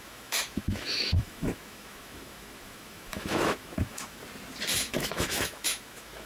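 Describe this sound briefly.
Scattered handling noise: irregular sharp clicks and short soft rustles, with quiet gaps between them.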